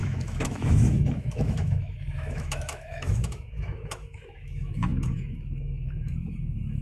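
Off-road 4x4's engine running, its low throb surging and easing, with scattered clicks and knocks.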